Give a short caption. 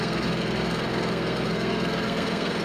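Monoprice Maker Select Plus 3D printer's stepper motors driving the axes to their home positions.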